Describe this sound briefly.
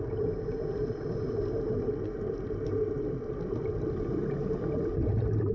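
Underwater sound of scuba divers breathing: a steady low rumbling and gurgling of exhaled bubbles.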